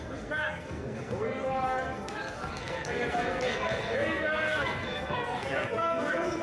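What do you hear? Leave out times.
Voices calling out over a wrestling bout in a gym hall.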